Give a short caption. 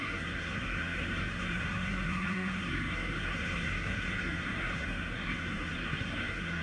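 A 2018 Can-Am Outlander 450 L ATV's single-cylinder engine running steadily as the machine is ridden along a dirt track.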